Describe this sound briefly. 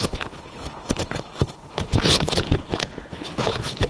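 Mountain bike and its mounted action camera clattering and rattling.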